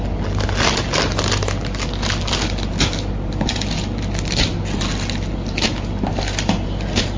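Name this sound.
packaging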